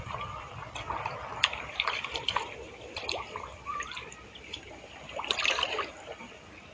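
Koi and goldfish feeding at the pond surface: scattered small slurps, pops and splashes as they gulp floating pellets, busiest about five and a half seconds in.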